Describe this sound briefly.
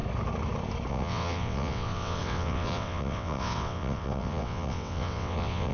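Police motorcycle engine running at low speed as the bike weaves through a tight cone course, heard up close from on the bike.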